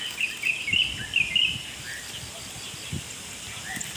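Small birds chirping, a quick run of short high chirps in the first two seconds and a few more later. A sharp knock right at the start and scattered low thumps sound under them.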